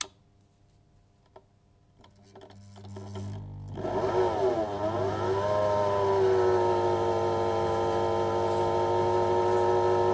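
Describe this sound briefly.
Belt-and-pulley drive of a W12 watchmaker's lathe milling setup starting up.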